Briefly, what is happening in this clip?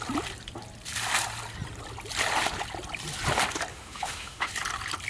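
Water being bailed out of a shallow muddy pool with a steel bowl.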